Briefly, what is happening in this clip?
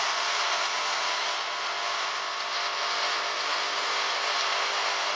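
Beef and onion masala sizzling steadily in an aluminium pressure-cooker pot on a gas burner as it is fried before water goes in.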